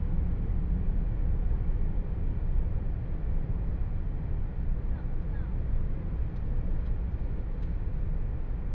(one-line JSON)
{"title": "Sioulin Township, Hualien County - Puyuma Express", "date": "2014-01-18 15:08:00", "description": "Puyuma Express, Tze-Chiang Train, Interior of the train, North-Link Line, Binaural recordings, Zoom H4n+ Soundman OKM II", "latitude": "24.20", "longitude": "121.67", "timezone": "Asia/Taipei"}